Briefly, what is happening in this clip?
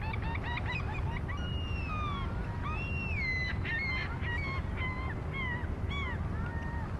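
A flock of Eurasian oystercatchers calling: bursts of rapid repeated piping notes and scattered single calls.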